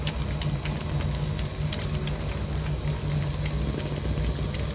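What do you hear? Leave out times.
HO-scale brass PFM three-truck Climax model locomotive running along the track: its motor and gearing hum steadily, with light wheel clicking over the rails.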